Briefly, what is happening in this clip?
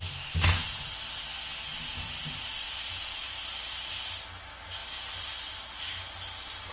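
DC scratch-start TIG arc on a Titanium Unlimited 200 fusion-tacking a steel bolt to a steel plate: a steady hiss.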